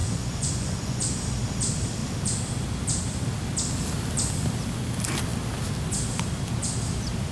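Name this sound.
animal call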